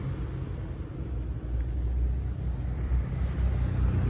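Motorcycle engine on a nearby road, growing louder near the end, over a low rumble of wind on the microphone.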